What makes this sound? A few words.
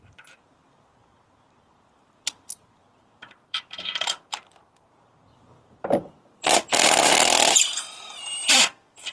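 impact wrench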